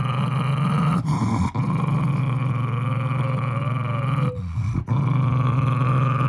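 Jack Russell terrier growling low and long, guarding its stuffed toy against a reaching hand, with two short breaks about one and four seconds in.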